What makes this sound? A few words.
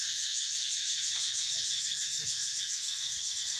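insects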